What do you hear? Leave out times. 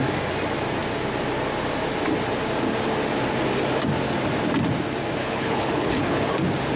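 Scattered short clinks and knocks of tools and parts being handled around a truck diesel engine's alternator and belt drive, over a steady noisy hum.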